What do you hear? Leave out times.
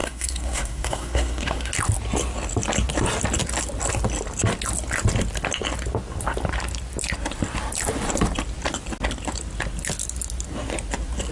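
Close-miked eating sounds: a person chewing soft naan bread soaked in butter chicken curry and spoonfuls of biryani rice, with frequent wet lip smacks and mouth clicks at an irregular pace.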